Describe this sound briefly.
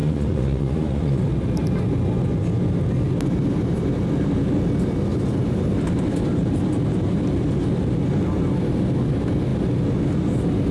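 Steady low rumble of a jet airliner's engines and rushing airflow, heard inside the passenger cabin in flight, with a few faint clicks.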